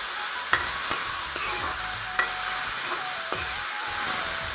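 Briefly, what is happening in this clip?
Vegetable fern greens (dhekia) and potato pieces frying in oil in a metal wok, sizzling steadily as a spatula stirs them. The spatula knocks and scrapes sharply against the pan a few times.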